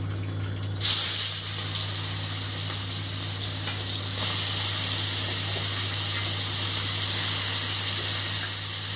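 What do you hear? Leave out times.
Tiger prawns (bagda chingri) going into hot oil in a kadai and frying.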